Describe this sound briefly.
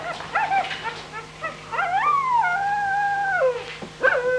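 A dog whining and howling behind a door.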